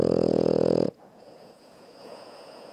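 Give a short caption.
A flat-faced French bulldog–Boston terrier cross puppy snoring loudly in his sleep.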